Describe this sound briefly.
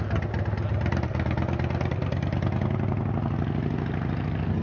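Motorcycle engines running close by, the pitch rising and falling as they rev.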